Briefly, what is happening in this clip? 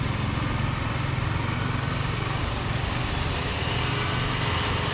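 Yamaha XSR 155's single-cylinder engine running under way in traffic, its pitch rising and falling as the rider speeds up and slows down.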